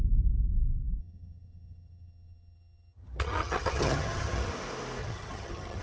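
A low rumble fades away over the first three seconds. Then, about three and a half seconds in, the 2009 Vauxhall Astra's 1.4 engine starts suddenly and settles into a steady idle, heard from behind the car at the exhaust.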